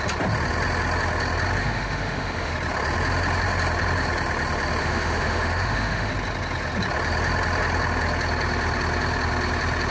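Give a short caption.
Scania R500 truck's V8 diesel running steadily while it drives the hydraulics of the JOAB hooklift arm as the arm is lowered and raised, with a steady whine over the engine.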